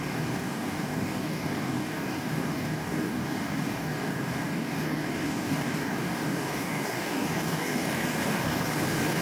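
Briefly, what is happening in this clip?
An engine idling steadily, with a constant high whine over it.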